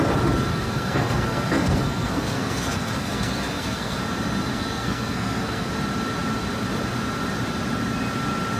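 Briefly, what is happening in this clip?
Machinery of a Marion 8200 electric, cable-operated dragline running.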